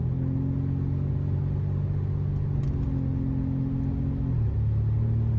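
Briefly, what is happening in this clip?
Catless, straight-piped exhaust of a 2015 Ford Taurus Limited droning while driving.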